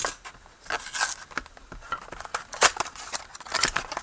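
Plastic wrapper of an SP Game Used hockey card pack crinkling and tearing as it is opened by hand: irregular crackles, with a loud snap at the start and a few sharper ones later.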